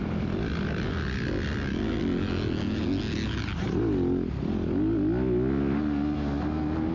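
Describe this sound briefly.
Motocross bike engine ridden hard on a dirt track, revving up and dropping back over and over as the throttle is worked, its pitch climbing and falling throughout, heard close up from a camera on the bike.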